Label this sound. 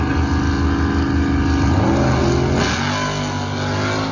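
race car engine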